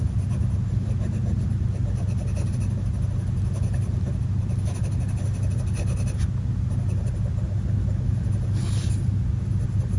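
Coloured pencil scratching faintly on paper in light, repeated colouring strokes, over a steady low hum.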